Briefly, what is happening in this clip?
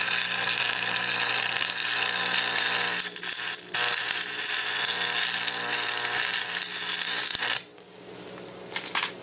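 Stick (arc) welding at about 100 amps.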